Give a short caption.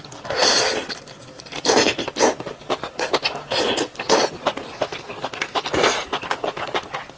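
Close-miked eating of spiced lobster: chewing and biting, with shell pieces clicking and cracking in irregular bursts.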